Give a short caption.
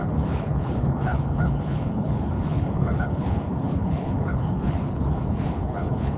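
Geese honking.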